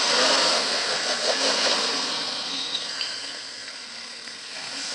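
Nissan Patrol four-wheel drive's engine running under load as it strains to climb out of the rut it is stuck in. It swells to its loudest about half a second in, then eases off.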